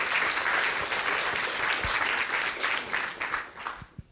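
Audience applauding, a dense run of clapping that dies away about four seconds in.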